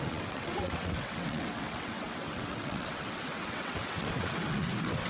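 Heavy rain pouring down steadily in a thunderstorm.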